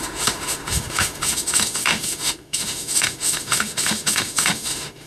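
A small bristle brush scrubbing over the inside of a plastic money-detector housing, making a rapid series of short scratchy strokes with a brief pause about two and a half seconds in.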